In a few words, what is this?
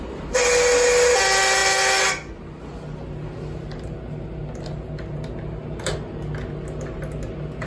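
elevator buzzer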